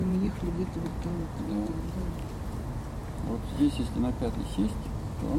Praha, jewish cemetery
at the grave of Franz Kafka, russian scientists discuss about where they are and where to go.